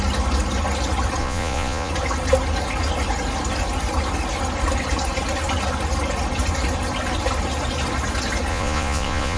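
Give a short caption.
Steady rain falling on garden plants and pots.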